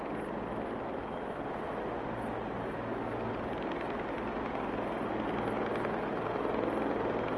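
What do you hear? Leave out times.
Firefighting helicopter running steadily, a continuous rotor and turbine drone with a low hum underneath.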